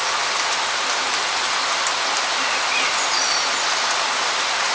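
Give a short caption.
Steady rain, a continuous even hiss.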